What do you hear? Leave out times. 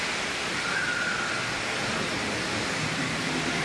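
Steady rushing of an artificial waterfall spilling over rockwork.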